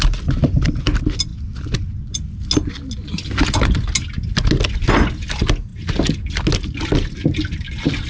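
A freshly landed fish flopping on a wooden boat deck, its body slapping the planks in irregular wet knocks, over a steady low rumble.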